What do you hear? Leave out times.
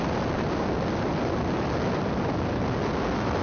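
Steady rush of air past an engineless glider's cockpit in flight, a loud even noise of airflow buffeting the microphone.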